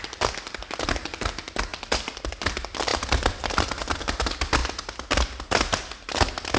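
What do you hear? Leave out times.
Several tap dancers' shoes striking a wooden stage floor in fast, dense, unaccompanied tap rhythms.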